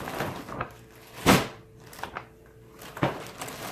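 Plastic packaging rustling and crinkling as a mailer bag and a plastic-wrapped garment are handled, with one short loud rustle about one and a half seconds in and a sharp knock on the table about three seconds in.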